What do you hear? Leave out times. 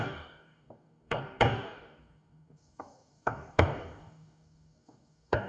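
Wooden caulking mallet striking a steel caulking iron to set cotton caulking into the plank seams of a wooden boat hull.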